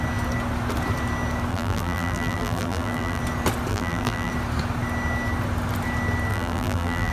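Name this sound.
reversing alarm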